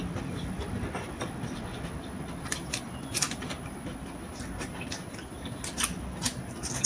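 Close-up eating sounds: chewing with wet mouth clicks and smacks, and the crackle of cooked shrimp shells being pulled apart by hand. A quick run of loud smacks comes near the end as a shrimp goes to the mouth.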